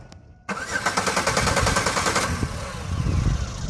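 A van's engine turned over on a start attempt: a loud, fast rattling mechanical noise begins suddenly a little under a second in and eases to a quieter running sound after about two seconds. It is the puzzling starting noise the owner is trying to find the cause of.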